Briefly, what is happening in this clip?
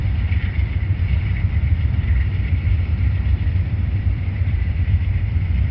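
Two diesel locomotives of a departing Amtrak passenger train running, a steady low rumble with a steady high hiss over it.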